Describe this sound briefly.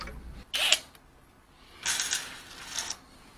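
A few short clicks, rattles and scrapes of small metal and plastic parts being handled.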